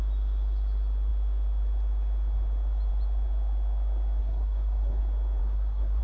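Steady deep rumble of wind on the microphone, with the faint running noise of a distant approaching Allegro high-speed electric train.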